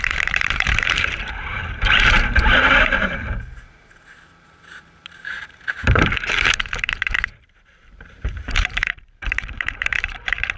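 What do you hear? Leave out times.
RC car driving through snow, heard from on board: steady motor and drivetrain noise with rattling and snow scraping under the chassis.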